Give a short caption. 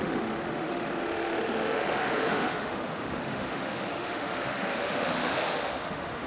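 An engine running.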